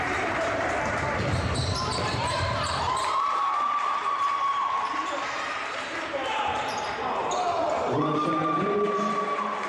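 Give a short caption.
A basketball being dribbled and bouncing on a gym's wooden floor during live play, with players and spectators calling out, all echoing in the large hall.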